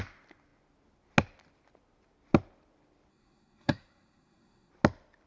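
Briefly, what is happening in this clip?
Custom Viewerwoods axe chopping into a log.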